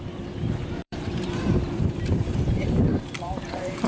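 Wind buffeting the microphone: a rough low rumble, with a faint steady hum in the middle and a brief complete dropout about a second in.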